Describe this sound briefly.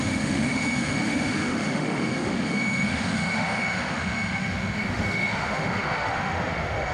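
Airbus A319's CFM56-5B turbofan engines spooling up to takeoff thrust.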